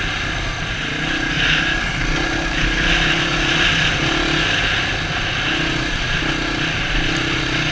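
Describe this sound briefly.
Dirt bike engine running as the bike rides a dirt trail.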